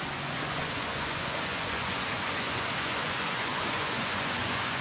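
Steady rush of water flowing in a hot-spring creek.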